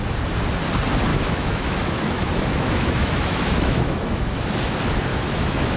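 Loud, steady rush of a high-water whitewater rapid, heard up close from a kayak, with water splashing over the action camera.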